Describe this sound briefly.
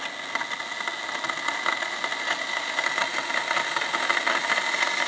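220 V electric coolant preheater heating antifreeze like a kettle.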